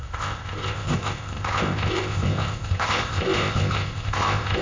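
A slow, repeating pulse: a short low note followed by a low thud, about once every second and a half, over a hiss that swells and fades.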